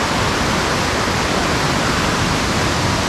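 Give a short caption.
Steady rushing of a rocky mountain river flowing over boulders and small rapids, an even hiss with no breaks.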